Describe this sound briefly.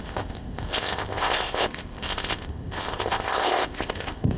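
Plastic shrink wrap and cardboard packaging of a sealed Panini Select baseball card box crinkling and tearing as it is unwrapped and opened, in a run of irregular rustles.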